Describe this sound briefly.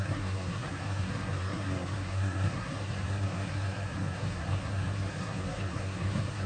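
Kitchen exhaust fan running over the stove: a steady electric hum with an even hiss.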